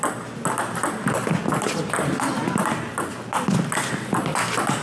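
Badminton rackets striking a shuttlecock in a rally: a quick, irregular string of sharp pings.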